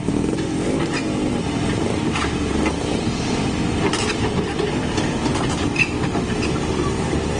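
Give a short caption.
CAT 320D2 hydraulic excavator's diesel engine running under load while the bucket digs up worn asphalt, with frequent clanks and scrapes of steel on broken asphalt and rubble.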